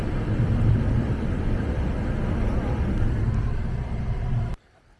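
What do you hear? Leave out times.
Road and engine noise heard inside a moving car's cabin: a steady low rumble.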